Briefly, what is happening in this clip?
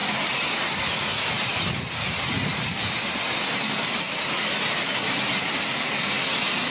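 A huge flock of common starlings in a murmuration.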